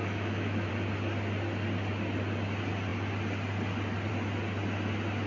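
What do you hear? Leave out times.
A fan-driven appliance running steadily: a constant low hum under an even hiss.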